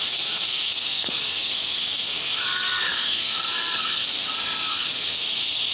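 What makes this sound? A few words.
crow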